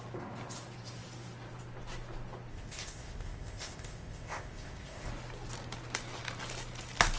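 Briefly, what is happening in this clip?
Plastic wrapping crinkling and tearing, with cardboard rustling, as a sealed Topps Formula 1 trading-card box is opened.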